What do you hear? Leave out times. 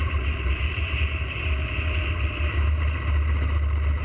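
Yamaha motorcycle riding at steady road speed, its engine running evenly.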